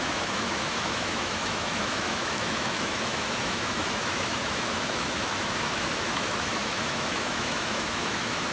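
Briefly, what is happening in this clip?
Shallow stream water running over rock slabs and a small cascade, a steady rushing hiss.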